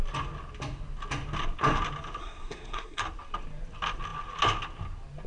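Irregular knocks and clanks of a 6-foot stepladder with aluminium steps being gripped and climbed, with gloved hands and boots striking the rungs. The loudest knocks come about two seconds in and again just past four and a half seconds.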